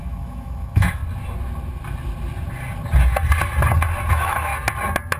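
Steady low rumble of a fishing boat under way, heard through a GoPro mounted on a metal-framed crab net. There is a sharp knock about a second in, and in the second half a run of clicks and rattles as the net's frame is handled and swung.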